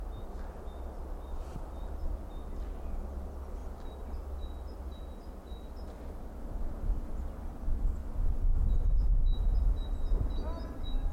Olsztyn, Jezioro Długie - 'Dlugie' lake